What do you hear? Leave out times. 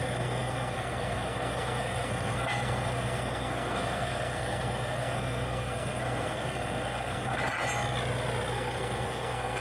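Engine of a truck-mounted borewell drilling rig running steadily. A few sharp knocks come over it.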